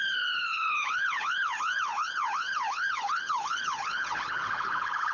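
Fire engine siren on an emergency run, changing modes. First comes a long tone that slowly falls. About a second in it switches to a fast yelp, sweeping up and down about three times a second. Near the end it changes again to a rapid warble.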